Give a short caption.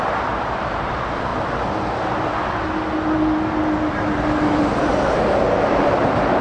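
Continuous motorway traffic: lorries and cars passing, the tyre and engine noise swelling and fading as each goes by.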